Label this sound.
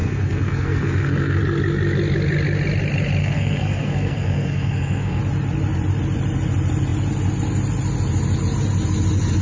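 car engine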